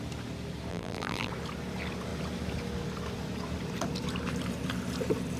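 A motor running steadily with a low, even hum, with a few scattered light clicks and one sharp knock about three and a half seconds in.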